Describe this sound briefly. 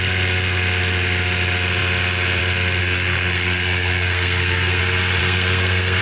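Parajet V3 paramotor engine and propeller running steadily in flight, a constant drone that holds one pitch throughout.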